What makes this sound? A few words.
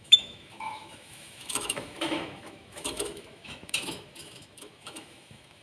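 canary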